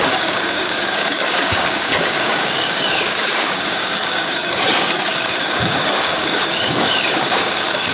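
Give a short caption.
Water sloshing and splashing as wild Asian elephants bathe and wallow in a river, with a few short chirps over a steady background.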